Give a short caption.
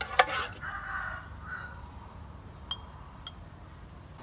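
A metal ladle clinks sharply against glass and metal several times, with a quick run of four knocks. Between them come stretches of liquid being ladled, poured and stirred in a pot.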